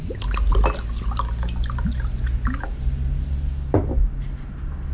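Drinks being made: liquid poured and dripping into glass tumblers among small glass clinks and taps, with one sharp knock of glass on a table about four seconds in.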